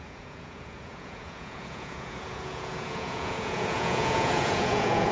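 Pesa Elf 2 (27WEb) electric multiple unit approaching and running past close by. Its running noise grows steadily louder over about four seconds and then holds steady as the cars go by.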